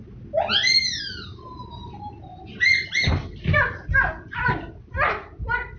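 A child's voice: a high squeal that rises and falls about half a second in, then a string of short, rhythmic shouted syllables about two a second.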